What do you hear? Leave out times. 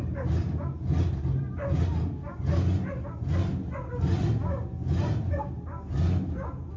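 A dog barking repeatedly, in short sharp yips, over a Ford pickup's engine idling steadily.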